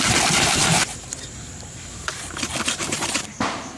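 Cassava root rasped on a metal box grater, rapid scraping strokes about five a second, stopping abruptly about a second in. After that, only faint rustling and scattered clicks as hands handle the grated cassava.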